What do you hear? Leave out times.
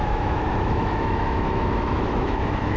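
Kart engine heard onboard at racing speed.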